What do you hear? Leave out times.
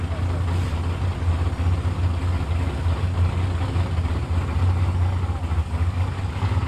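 Fox-body Mustang drag cars idling at the starting line with a steady low rumble, the engines stepping up briefly now and then as the cars roll into the lanes.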